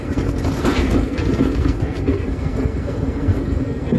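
Indian Railways ICF passenger coach rolling slowly along the track, heard from its open doorway. Its wheels on the rails make a steady rumble, with a few sharp clicks.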